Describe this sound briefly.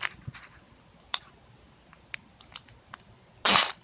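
Clear plastic sleeve crinkling as fingers pick at its edge and peel it open.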